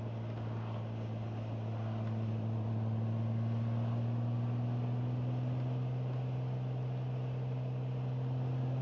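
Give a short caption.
Honda Gold Wing GL1500 flat-six engine running at steady cruising speed, a deep even hum over wind and road noise.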